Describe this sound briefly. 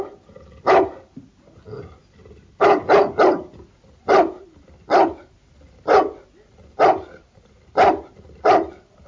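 Bullmastiff barking.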